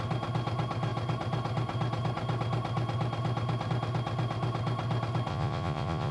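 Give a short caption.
CNY E900 portable computerized embroidery machine stitching out a design, its needle clattering at a rapid, even rate over a low motor hum.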